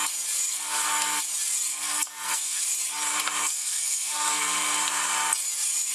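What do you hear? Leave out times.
Table saw with a 60-tooth finishing blade running continuously while slicing 3/8-inch pieces off a block of softwood in repeated passes, the cutting noise swelling and easing with each pass in an even rhythm.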